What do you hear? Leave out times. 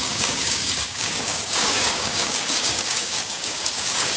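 AMOSII hexapod robot walking over gravel, its feet scraping and knocking the stones in a rapid, irregular run of small clacks and crunches. A steady high-pitched whine runs under it.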